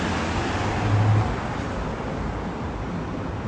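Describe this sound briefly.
Road traffic noise.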